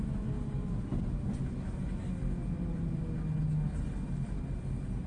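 Rusich metro train running, heard from inside the car: a steady rumble of wheels on the rails under a faint motor whine that slowly falls in pitch as the train slows alongside a station platform. There are a couple of sharp clicks about a second in.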